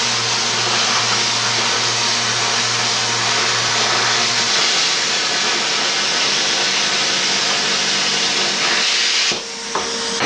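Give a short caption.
Plasma cutter torch cutting through steel plate: a steady, loud air-and-arc hiss with a low hum underneath that drops out and comes back.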